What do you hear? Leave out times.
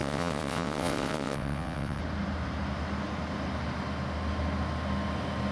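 Adelaide Metro diesel railcar running at the platform with a steady engine hum.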